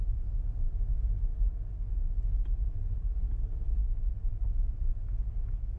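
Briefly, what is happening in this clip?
Road noise of a car driving, heard from inside: a steady low rumble with a faint engine hum and a few small clicks here and there.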